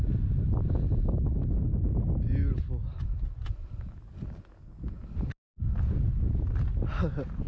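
Wind buffeting the camera microphone, a heavy low rumble, with footsteps on rock. The sound cuts out completely for an instant about five and a half seconds in.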